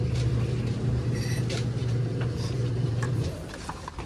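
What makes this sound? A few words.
engine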